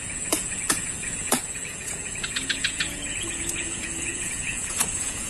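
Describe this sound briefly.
Steady high-pitched insect chorus.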